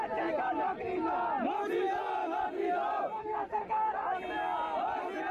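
A large crowd of men shouting in protest, many raised voices overlapping loudly without a break.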